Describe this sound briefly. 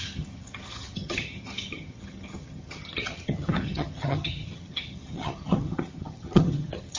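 Biting and chewing of soft pork-floss sponge cakes with a creamy filling: many short, irregular clicky mouth sounds, over a steady low hum.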